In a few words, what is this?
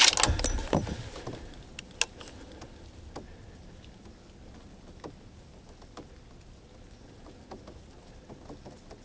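gunshot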